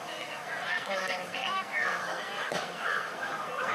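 Several high voices calling and shouting across a soccer field, with a single sharp thump of a soccer ball being kicked a little past halfway.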